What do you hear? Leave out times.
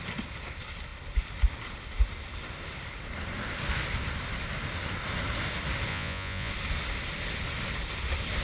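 Wind buffeting a head-mounted GoPro camera's microphone over the steady rush of water along a windsurf board under sail, with a few brief thumps.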